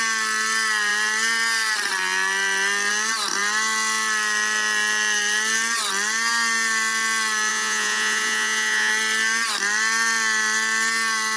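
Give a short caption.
Stihl two-stroke chainsaw running at full throttle while ripping lengthwise through a log in a freehand milling cut.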